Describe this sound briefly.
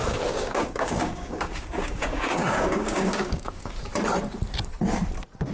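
A heavy metal Cisco Catalyst C9606R switch chassis being lifted and set down into a cardboard box: a string of knocks, scrapes and cardboard rustling as it is handled.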